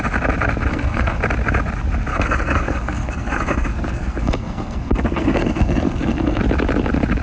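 Steady background hiss with faint light ticking, and one sharp click a little after four and a half seconds in, with a smaller click just before it.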